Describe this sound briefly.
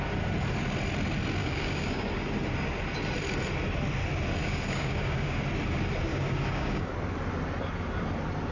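Steady outdoor harbour ambience.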